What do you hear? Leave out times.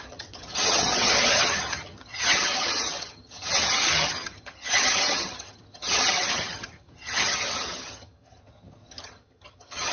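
Knitting machine carriage pushed back and forth along the needle bed, knitting row after row.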